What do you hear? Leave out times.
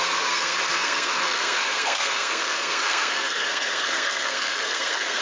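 Handheld gas torch flame hissing steadily as it heats a steel saw blade.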